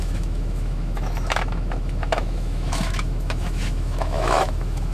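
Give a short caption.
Scattered scrapes and light metal handling noises as a long-handled Snap-on ratchet with broken teeth is taken apart by hand.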